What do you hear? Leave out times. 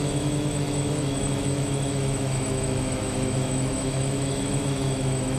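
DJI Phantom quadcopter's electric motors and propellers whining in flight, picked up by the GoPro mounted on the drone itself.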